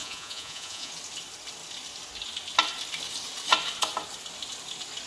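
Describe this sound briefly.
Chili paste and oil sizzling steadily in a wok.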